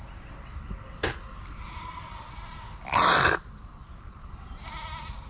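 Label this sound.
animal calls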